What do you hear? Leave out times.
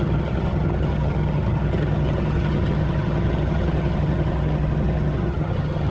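Harley-Davidson Panhead V-twin engine running steadily under way on a freshly adjusted carburettor.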